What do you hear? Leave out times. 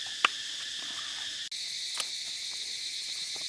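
Steady high-pitched drone of insects, with about half a dozen sharp clicks and knocks scattered through it.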